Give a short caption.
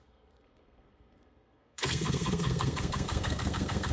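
Yamaha SUV WaveRunner three-cylinder two-stroke engine being spun over by its electric starter with all spark plugs removed, for a compression test on cylinder three.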